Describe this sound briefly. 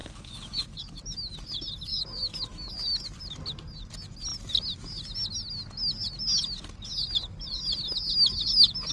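A group of domestic chicks peeping constantly in a dense chorus of short, high, falling chirps.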